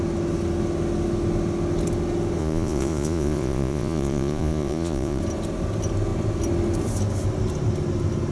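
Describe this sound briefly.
Honda Odyssey driving slowly, heard from inside the cabin.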